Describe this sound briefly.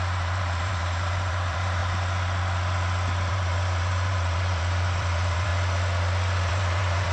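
Farm tractor engine running steadily under a constant hiss.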